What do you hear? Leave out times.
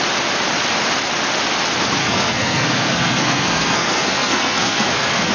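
Heavy tropical downpour: a dense, steady hiss of rain pouring onto muddy ground and a palm-thatched roof.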